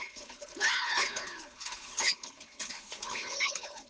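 Children's voices calling and chattering, with a sharp knock a little after two seconds in.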